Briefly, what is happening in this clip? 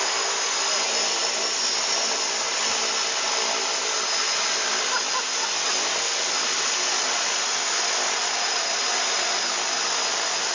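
De Havilland Canada DHC-6 Twin Otter's twin Pratt & Whitney PT6A turboprop engines running at low power while the seaplane taxis on the water, heard from inside the aircraft.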